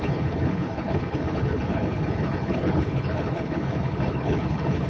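Caterpillar 740 articulated dump truck's C15 diesel engine idling steadily, a low, even rumble heard from inside the cab.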